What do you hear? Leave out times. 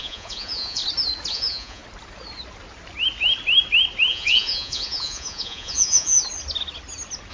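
A songbird singing in repeated phrases of varied high notes.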